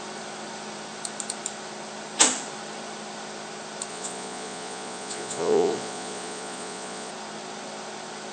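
Scattered computer mouse clicks and keyboard keystrokes: a quick run of light clicks, one louder click about two and a half seconds in, then a few more clicks, over a faint steady hum.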